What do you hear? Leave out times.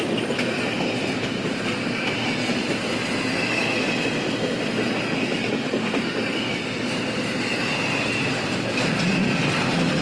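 Double-stack intermodal freight train's well cars rolling past: a steady rumble and clatter of steel wheels on the rails, with a faint high wheel squeal that comes and goes.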